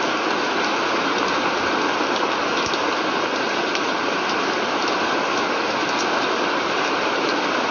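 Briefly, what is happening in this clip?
Steady rain falling on a wet lawn and muddy ground: an even, unbroken patter with fine crackling drops and no let-up.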